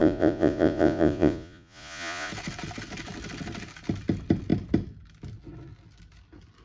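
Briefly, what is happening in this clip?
Desiccant beads pouring from a plastic jug into a clear plastic filter bowl: first a steady hiss of beads.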